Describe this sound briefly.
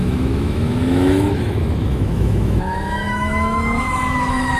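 Car engines revving as cars pass on the strip.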